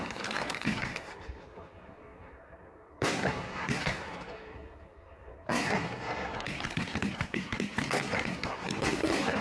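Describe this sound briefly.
Dragon DSO DR-500 78-shot firework cake firing: a dozen or so separate shots, each a sharp bang that fades away.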